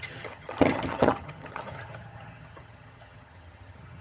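Two sharp clacks about a second in amid light plastic-bag rustling, from handling a utility knife and a freshly cut-open plastic bag. A faint low hum follows.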